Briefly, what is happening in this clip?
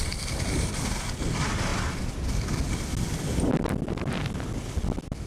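Wind buffeting the microphone of a camera carried by a moving skier, mixed with skis hissing and scraping over snow.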